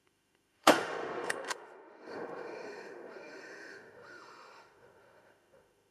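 A single rifle shot about half a second in, sharp and loud, its report rolling away through the woods. Two sharp metallic clicks follow within a second, then three harsh calls over the next few seconds as the sound dies away.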